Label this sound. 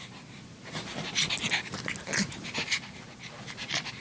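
dog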